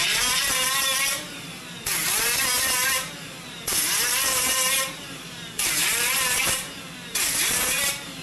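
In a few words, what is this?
hammer, angle grinder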